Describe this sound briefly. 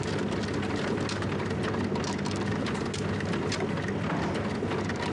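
Mahjong tiles clicking as they are drawn from the wall and set down or discarded on the table: scattered light clicks, a few sharper ones, over a steady low hum and hiss.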